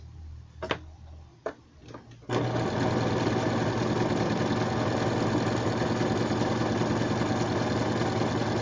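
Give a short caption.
A few light clicks.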